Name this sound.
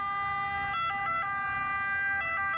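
ambulance siren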